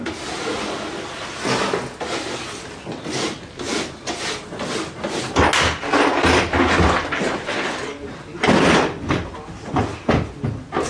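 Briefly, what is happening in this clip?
Clattering and knocking of items being picked up, shifted and set down while a cluttered workshop is tidied, a steady run of small clunks and rattles with a few louder bangs.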